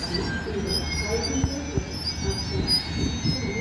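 Siemens Vectron electric locomotive hauling a container freight train slowly past. A steady low hum runs under brief, thin, high wheel squeals, with two sharp clicks about one and a half seconds in.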